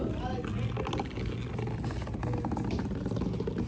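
Hexbug Nano vibrating robot bug buzzing as it skitters over a cardboard floor: a steady low hum with a fast rattle of its legs on the card. A sharp click about a second in.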